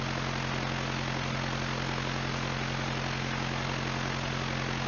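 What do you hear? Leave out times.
Coaxial rotor with double-swept blades spinning.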